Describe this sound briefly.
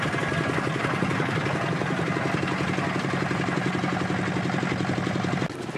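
1924 Foden C Type steam wagon's two-cylinder compound steam engine running as the truck drives slowly, a rapid, even mechanical beat.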